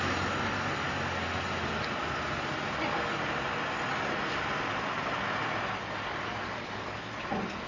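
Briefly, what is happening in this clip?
Heavy diesel dump truck engines running.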